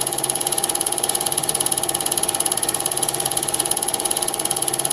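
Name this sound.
machine hum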